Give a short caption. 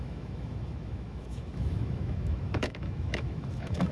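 Scattered knocks and clinks of split firewood and metal being handled at a stainless-steel folding fire box.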